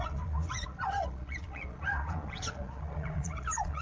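Newborn otter pups squeaking while nursing: short, high-pitched calls that slide down in pitch, coming irregularly several times, with a cluster near the end.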